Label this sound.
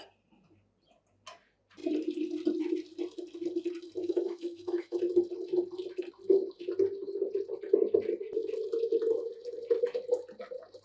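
liquid pouring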